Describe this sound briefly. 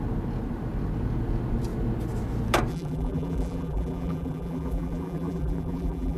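A car driving at town speed, heard from inside the cabin: a steady low rumble of engine and road noise.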